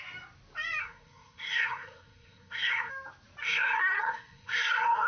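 Domestic cat meowing over and over: six meows about a second apart, the last two longer and louder.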